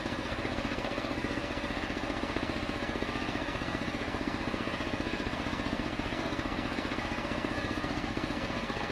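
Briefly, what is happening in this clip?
Small engine driving a home-built circular saw bench, running steadily with a fast, even pulse while the blade spins freely between cuts.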